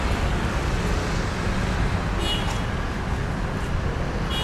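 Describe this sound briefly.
Steady low rumble and hiss of background noise.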